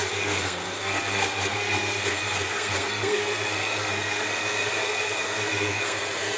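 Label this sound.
blender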